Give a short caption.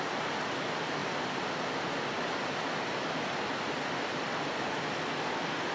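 Steady, even rush of water, loud and unchanging throughout.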